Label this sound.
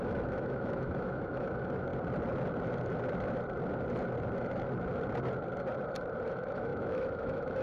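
wind noise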